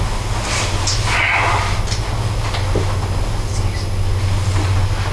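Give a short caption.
Ride noise inside a Leitner 3S gondola cabin going downhill: a steady low hum with scattered knocks and creaks from the cabin.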